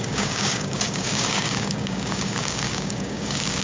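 Clear plastic sheeting crinkling as a hand turns a transformer bushing insulator over on it, with a couple of sharp clicks about a second in.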